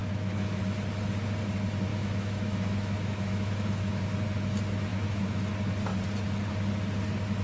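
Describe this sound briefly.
Steady low hum with an even hiss over it, the constant running noise of a grill station with glowing infrared burners.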